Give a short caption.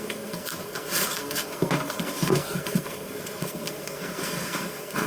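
Soft rustles, scrapes and light taps of hands handling a slim leather card wallet, sliding cards and folded paper bills in and out of its slots.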